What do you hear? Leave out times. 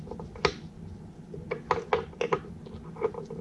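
Steel valve lifters of a 1942 Farmall H engine clicking in their cast-iron block bores as they are worked up and down and twisted to spread assembly lube.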